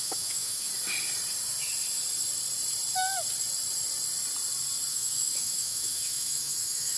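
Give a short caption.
Steady, high-pitched chorus of insects.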